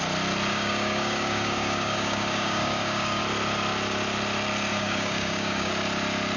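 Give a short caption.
Small 212 cc OHV single-cylinder engine fitted with a GEET fuel processor, running steadily.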